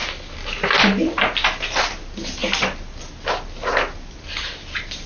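Sheets of colored paper rustling in a series of short, irregular bursts as they are handled and cut for a paper craft.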